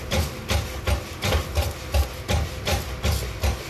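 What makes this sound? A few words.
paratha press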